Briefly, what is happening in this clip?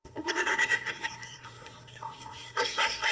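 Rapid, high-pitched giggling laughter in short bursting runs.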